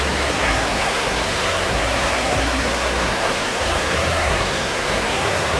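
Passaic River waterfall rushing: a steady, even wash of falling and churning water.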